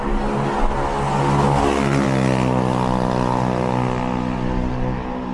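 A motor vehicle passes close by on the street: its engine hum swells to a peak about two seconds in, then drops slightly in pitch and fades as it moves away.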